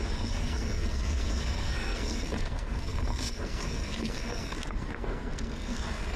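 Mountain bike ridden on rough singletrack: tyres rolling over dirt and roots, with irregular clicks and rattles from the bike, over a steady low rumble of wind on the camera microphone.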